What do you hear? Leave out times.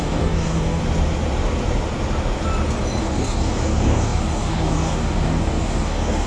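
Engine of a Gillig Advantage LF low-floor transit bus running steadily while the bus moves slowly, heard from inside the driver's cab as a continuous low drone.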